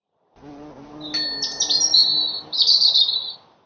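Bird-like chirping and tweeting over a low steady hum. It begins with a sharp click about one and a half seconds in and fades out just before the end.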